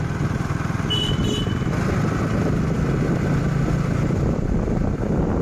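Motorcycle running steadily while riding along a road.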